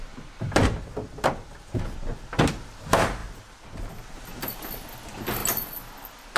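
Sharp knocks and clicks from a roof-mounted ski box as its mounting clamps are worked by hand, about seven spread through it.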